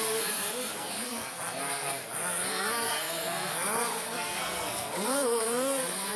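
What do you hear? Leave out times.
Several radio-controlled racing trucks revving and easing off as they lap the track, their motors' overlapping pitches rising and falling constantly.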